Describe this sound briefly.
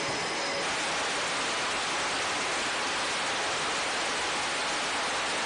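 F/A-18 Super Hornet's twin jet engines at full power on a carrier's steam catapult, a loud steady roar.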